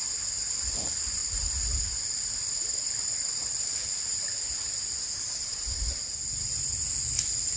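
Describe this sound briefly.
Steady insect chorus: several high-pitched drones held without a break.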